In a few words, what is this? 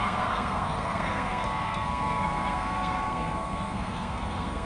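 jet engine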